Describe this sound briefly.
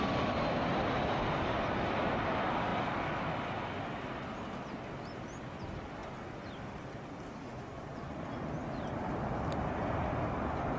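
Jet airliner's engines during a landing.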